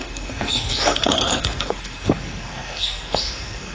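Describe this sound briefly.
A small vehicle riding along a road.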